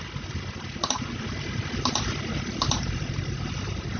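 Computer mouse clicking: three quick double clicks, about a second apart, over faint low room noise.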